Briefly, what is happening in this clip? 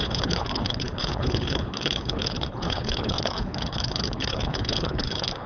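Steady rushing wind and road noise of a moving car, heard from a camera held at the open window, with a constant high whine over it.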